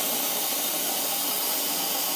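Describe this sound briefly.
Plasma cutter torch on the Arcdroid robot arm cutting steel plate.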